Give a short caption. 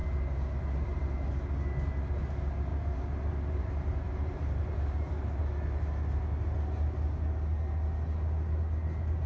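ADL Trident double-decker bus's diesel engine and driveline working hard on the move, heard from the upper deck, with a whine that rises in pitch.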